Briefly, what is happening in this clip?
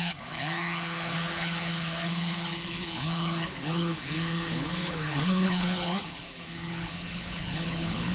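Small youth micro dirt bikes revving and accelerating up a muddy trail one after another. Their engine notes rise and fall as the throttles open and close, and overlap over a steady low engine drone.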